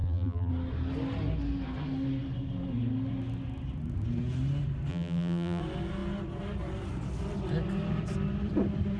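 Car engines revving hard as cars drift in the street, engine pitch repeatedly rising and falling.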